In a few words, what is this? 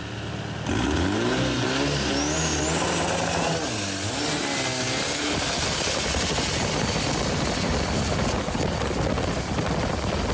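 boat engine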